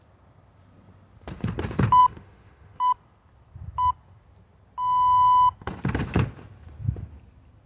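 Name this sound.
punching bag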